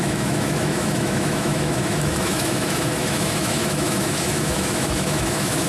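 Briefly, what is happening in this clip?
Steady low mechanical hum over a thick soy-based sauce simmering in a nonstick wok, being thickened with cornstarch slurry, while a silicone spatula stirs the mussels, with light scrapes and taps now and then.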